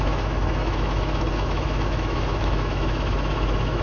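Steady low hum with a faint even hiss, and a couple of faint short ticks.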